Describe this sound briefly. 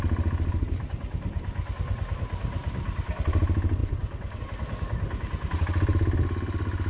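Royal Enfield Himalayan 411's single-cylinder engine running at low revs with an even, rapid beat as the bike is ridden slowly over a dirt track.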